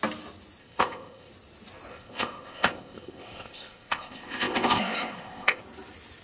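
Pepper jack sausage and bacon sizzling in a frying pan while a wooden spatula stirs and scrapes them, with several sharp knocks of the spatula against the pan and a longer scrape about four and a half seconds in.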